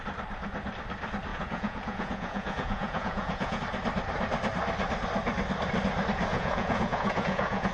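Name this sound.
steam train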